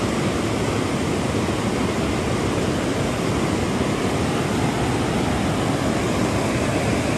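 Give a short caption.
Water rushing steadily over a low weir and down through rocky rapids: a continuous, even rush of white water.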